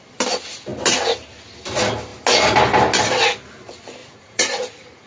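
Long metal spoon scraping and clanking against a metal karahi as cauliflower florets are stirred into the masala, in five separate strokes, the longest lasting about a second.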